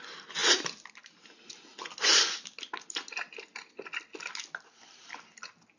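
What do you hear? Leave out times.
Close-miked eating: irregular chewing and crunching bites, as of cubed radish kimchi (kkakdugi), with a few louder bursts spread through.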